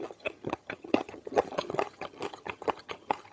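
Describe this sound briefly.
Close-miked biting and chewing of a fried chicken drumstick: irregular crisp crunches of the fried coating, with a few louder bites along the way.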